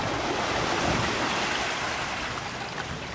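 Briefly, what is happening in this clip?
Sea waves surging and washing over rocks.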